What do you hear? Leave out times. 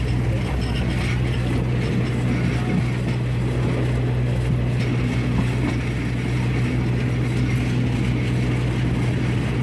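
Diesel railcar running along the line, heard from inside the carriage: a steady low engine hum under wheel and rail noise.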